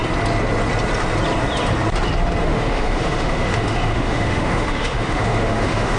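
Small electric motor and gears of a homemade miniature farm machine running steadily: a continuous mechanical noise with a low rumble and a thin high whine.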